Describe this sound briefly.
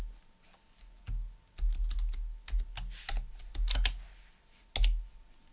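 Typing on a computer keyboard: irregular clusters of key clicks, each keystroke carrying a dull low thud.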